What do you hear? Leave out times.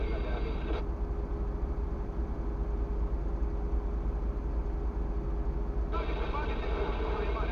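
Indistinct talk, like a car radio, playing inside a stationary car's cabin and cutting in and out abruptly, over a steady low rumble.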